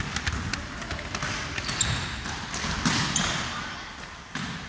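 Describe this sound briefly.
Basketball being dribbled on a wooden gym floor: irregular, sharp bounces.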